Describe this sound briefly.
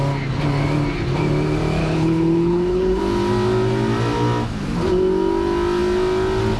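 Vauxhall Firenza special saloon race car's engine heard from inside its stripped cabin, rising and falling in pitch with throttle and gears.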